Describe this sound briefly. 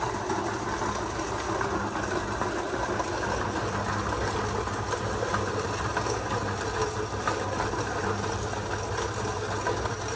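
Cast-iron No. 32 meat grinder, belt-driven by an electric motor through two belts, running steadily under load as it grinds fish heads and bones: a constant motor hum with an irregular crackle from the auger.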